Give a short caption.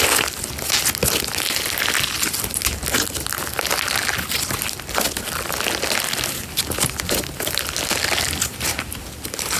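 Hands squishing, stretching and folding a large batch of glossy slime: sticky crackling and popping clicks in clusters.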